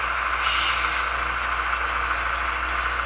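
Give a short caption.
SoundTraxx Tsunami 2 sound decoder playing diesel switcher sounds through the small speaker of an HO scale GE 70-ton locomotive.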